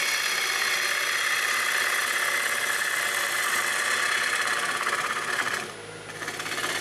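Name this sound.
wood lathe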